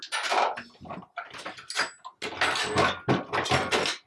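Hornady Lock-N-Load AP progressive reloading press being cycled by its handle: clanks and rattles of the press and cartridge cases in about four bursts roughly a second apart.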